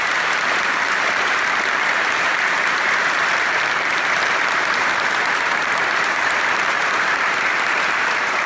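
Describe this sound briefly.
A large group of people clapping.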